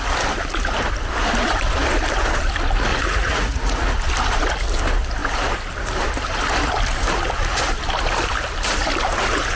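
Small waves lapping and splashing at the edge of a sandy shore, a continuous uneven wash over a steady low rumble.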